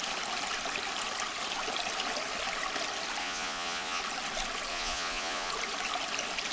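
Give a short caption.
Steady running water, like a flowing stream, with an even rushing and trickling texture that does not change.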